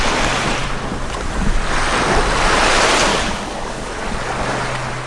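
Small waves washing onto a sandy beach, one swelling in loudest about halfway through, with wind rumbling on the microphone.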